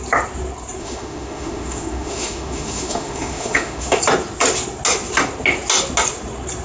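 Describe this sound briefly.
A spoon scraping and knocking against a nonstick pan as chicken and taro pieces are stirred in thick masala.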